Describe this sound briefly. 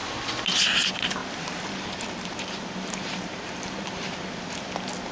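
Shetland sheepdog chewing food.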